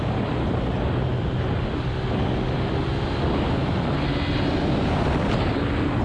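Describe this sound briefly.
Honda CRF150 dirt bike's single-cylinder four-stroke engine running steadily at road speed.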